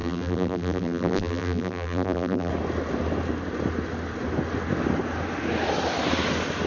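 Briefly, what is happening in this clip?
Steady wind buffeting on the microphone of a handlebar camera on a moving road bike.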